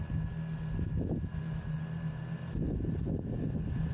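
DJI Mavic Air 2 drone's motors and propellers running close to the microphone: a steady hum with a fainter high whine over gusty rushing prop wash, which gets heavier about three seconds in.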